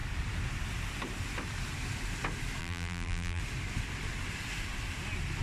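Floodwater rushing down a street in a severe storm: a steady hiss with a low rumble beneath, and a few faint ticks in the first two and a half seconds.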